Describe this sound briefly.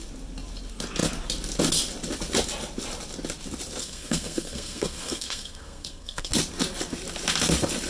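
Plastic parcel wrapping being slit with a utility knife and torn open.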